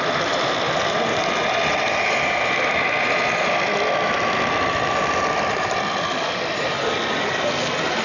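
1/16-scale RC tanks running: a steady mechanical whir and clatter from their small gearbox motors and tracks, with a faint high whine.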